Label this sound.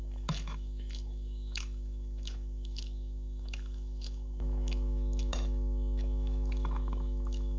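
mains hum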